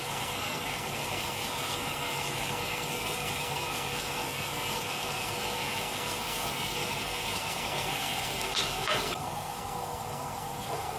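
Water boiling hard in a saucepan on a gas stove, a steady bubbling hiss, with two sharp clinks close together about nine seconds in.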